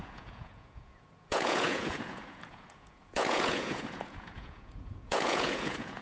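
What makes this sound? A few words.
pistol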